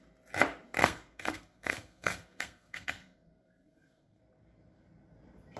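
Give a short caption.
Chef's knife chopping a red onion on a wooden cutting board: a couple of strokes.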